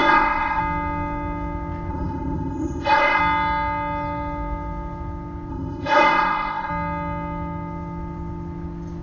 mittagsglocken, der christus kirche - stereofeldaufnahmen im september 07 mittags
project: klang raum garten/ sound in public spaces - in & outdoor nearfield recordings